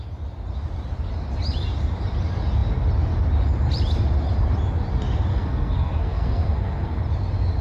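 Outdoor ambience: a steady low rumble with a few short bird chirps scattered through it, fading in at the start and out at the end.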